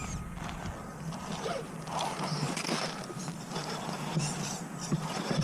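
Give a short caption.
Electric 1/10-scale RC rock crawlers driving over rock, their motors whining up and down in pitch, with a few sharp knocks.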